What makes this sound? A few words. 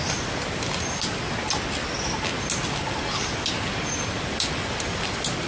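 forest ambience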